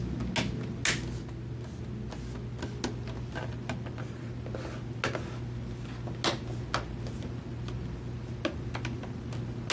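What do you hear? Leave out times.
Plastic screen bezel of a Lenovo ThinkPad T420 being pressed onto the lid, its retaining clips snapping into place with sharp clicks.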